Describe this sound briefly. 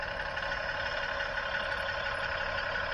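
Sound-fitted OO gauge model diesel multiple unit playing a diesel engine sound through a small onboard speaker: a steady, thin engine drone with no deep bass.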